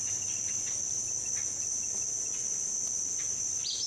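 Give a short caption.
Steady high-pitched insect chorus, the continuous trill of crickets. Occasional faint bird chirps sound over it.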